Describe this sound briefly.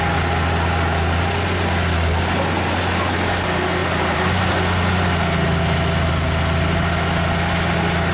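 Heavy diesel engine of a bulldozer running steadily and loud.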